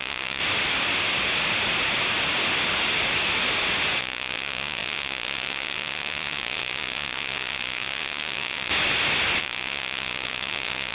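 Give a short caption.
Wind noise on an action camera's microphone on a moving motorcycle at road speed: a loud, steady rush of noise with no distinct engine note.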